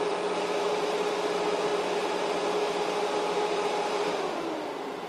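The cooling fan of a Liebert UPStation GXT 3000VA UPS runs as a steady whir with a humming tone during the unit's start-up self-test. About four seconds in it winds down, its pitch falling and the sound getting quieter.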